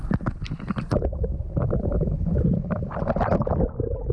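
Lake water sloshing and gurgling around a GoPro as it dips under the surface, with scattered knocks and clicks. The sound turns muffled about a second in, once the camera is underwater, as a released channel catfish swims off.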